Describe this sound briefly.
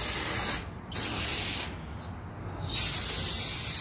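Aerosol can of brake cleaner spraying in a steady hiss, degreasing a steel truck chassis.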